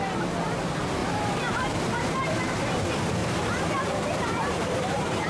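Water rushing and churning through a river rapids ride's channel, a steady roar, with voices of people around mixed in; a voice speaks up near the end.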